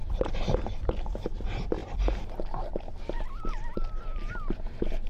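Weimaraner mother licking her newborn puppy: a quick run of wet licking and mouth smacks. From about three and a half seconds in, a thin, wavering whine runs for over a second.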